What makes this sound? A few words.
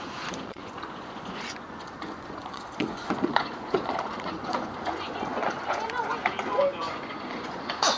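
voices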